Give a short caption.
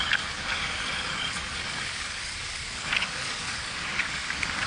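Surf washing and splashing against jetty rocks, with wind rumbling on the microphone.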